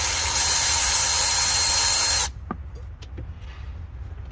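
Milwaukee cordless electric ratchet running steadily as it spins out a throttle-body bolt. It stops about halfway through, leaving a few faint clicks.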